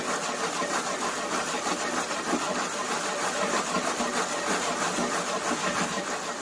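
Dozens of moly-coated, copper-jacketed hollow-point bullets rattling and clattering together without a break as a paper-towel-lined baking pan is shaken back and forth. The slamming knocks the water out of the hollow-point tips as the bullets dry.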